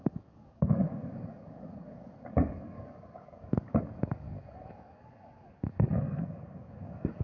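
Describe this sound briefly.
A dozen or so sharp, irregular pops and thumps over a low rumbling noise.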